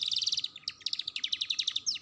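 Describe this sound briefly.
Yellow domestic canary singing: phrases of rapid, high trills and chirps, broken by short pauses.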